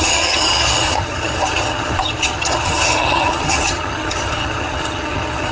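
Scattered small clicks and rubbing handling noises over a steady low electrical hum.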